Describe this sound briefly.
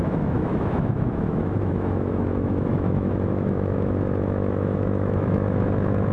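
Motorcycle engine running steadily at highway cruising speed.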